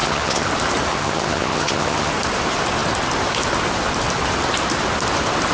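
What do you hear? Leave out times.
Steady rain, an even hiss with scattered sharper ticks.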